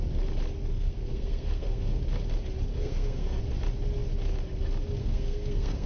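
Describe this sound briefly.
Cabin noise of a Boeing 767-300ER landing, heard at a window over the wing: a loud, steady rumble of engines and airflow.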